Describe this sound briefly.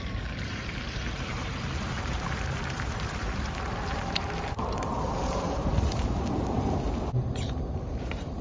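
Beaten egg sizzling in a hot metal frying pan.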